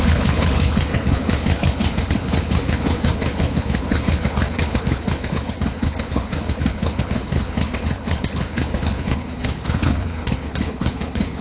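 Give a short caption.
A few light clicks as the miniature tractor's crank handle is turned.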